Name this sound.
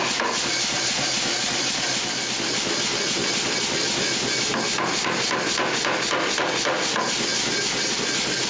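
power hammer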